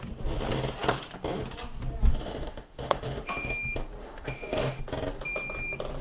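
Powered wheelchair moving with its steady motor hum and a few knocks and rattles, the loudest about two seconds in. From about halfway in, a short high beep sounds about once a second, the chair's reversing warning as it backs up.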